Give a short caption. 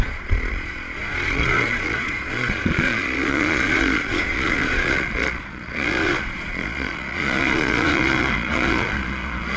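Dirt bike engine revving up and falling off again and again as it is ridden hard around a motocross track, heard from a camera mounted on the bike, with wind noise and several sharp knocks and rattles from the bike over the ground.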